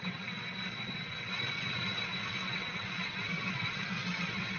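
Cordless drill running steadily with a bent coat-hanger wire as a stirrer, churning a jar of oily, separated almond butter to mix the oil back in. It gets louder just after the start and holds a high, steady whine.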